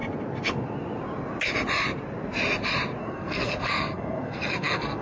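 A person's ragged breathing: four rounds of short, shaky breaths about a second apart, faint.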